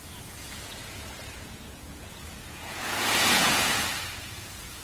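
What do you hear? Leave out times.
Small waves breaking and washing up a sandy beach.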